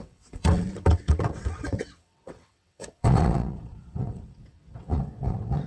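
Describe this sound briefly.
Long wooden poles knocking and thudding as they are pulled off a pickup truck's load and set down on the ground. There is a string of irregular knocks.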